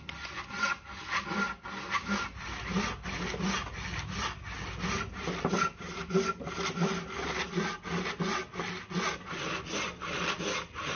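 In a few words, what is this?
wood chopping and sawing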